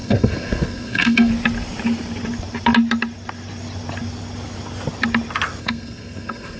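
A wooden-framed wire-mesh pen door being handled and shut: a series of knocks and clicks, the loudest about two and a half seconds in.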